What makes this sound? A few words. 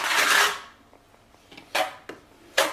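trowel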